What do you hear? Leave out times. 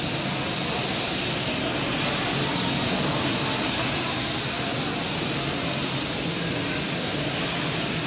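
L6036 toy quadcopter's motors and propellers whirring in a steady high buzz as it hovers, swelling and fading several times as it drifts about.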